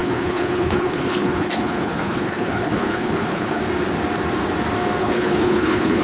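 Steady mechanical hum of a machine shop, with a faint steady tone running through it and a few light ticks.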